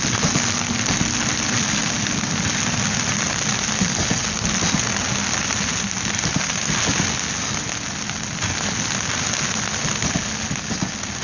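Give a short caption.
LHB passenger coaches rolling past on the rails in rain: a steady hiss of wheels and rain with scattered clicks and a faint low hum, easing off a little as the rear coaches go by.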